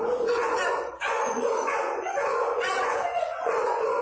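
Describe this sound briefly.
Many shelter dogs barking and calling at once, a continuous overlapping din in a hard-walled kennel block, with only brief dips.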